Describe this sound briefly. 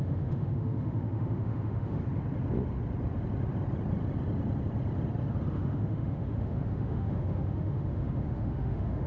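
Triumph Daytona 675's inline three-cylinder engine running on the move.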